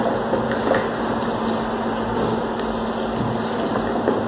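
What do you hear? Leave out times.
Wooden craft stick stirring acrylic paint and Floetrol in a small plastic cup: soft, steady scraping against the cup.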